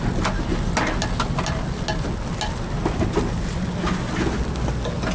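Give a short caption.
Chrysanthemum cakes sizzling in a hot mold plate, with sharp clicks and taps of a pick against the mold as the cakes are worked loose.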